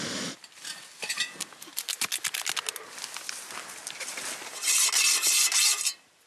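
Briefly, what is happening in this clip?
Handling of camping gear: rustling and clicking.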